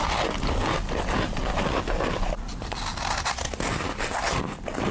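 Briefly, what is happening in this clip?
Close-up crunching and chewing of frozen coloured ice pieces, a dense run of crackling crunches.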